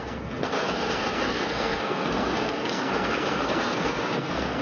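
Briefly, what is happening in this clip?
A SANY hydraulic excavator demolishing a building: the machine's diesel engine runs under load amid the continuous, loud grinding and crashing of corrugated iron roofing, timber and masonry being ripped apart and falling.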